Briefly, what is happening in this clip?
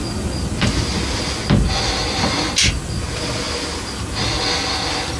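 A group of feral hogs feeding, giving occasional low grunts and snorts.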